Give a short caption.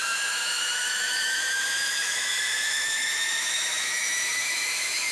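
Combat robot's weapon spinning up: a 5045 brushless outrunner driving the blade through a 3D-printed tool-steel spur gear train.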